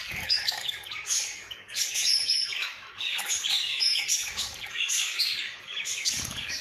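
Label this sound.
budgerigar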